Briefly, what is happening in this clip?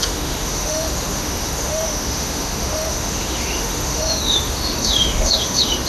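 Steady high drone of insects, with a short low chirp repeating under it and two quick runs of descending bird chirps.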